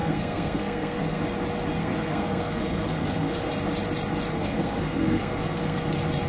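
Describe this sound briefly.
CO2 laser engraver running while it engraves a wooden tag.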